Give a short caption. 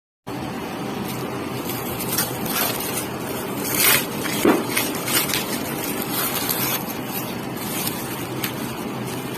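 Plastic cling film crinkling and tearing as a hand pushes through it into a bowl of risen bread dough, with soft squishing of the dough. Scattered sharp clicks and knocks sound over a steady hiss.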